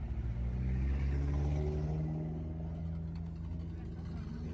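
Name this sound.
car engine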